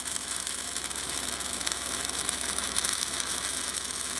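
Stick-welding arc from a 6010 electrode running a downhill root pass on steel pipe: a steady crackling hiss with fine snaps throughout, the rod held at a tight arc length.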